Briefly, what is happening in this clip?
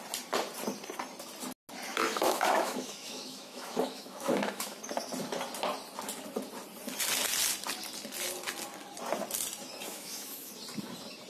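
Handling noises: irregular rustling, knocks and scrapes of plastic and shell as a large tortoise is moved out of a plastic crate of bedding onto a plastic tray.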